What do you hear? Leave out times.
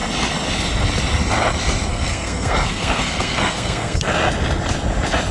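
Handheld kitchen torch flame running with a steady roar as it caramelizes the sugar crust on cake slices on a hot griddle.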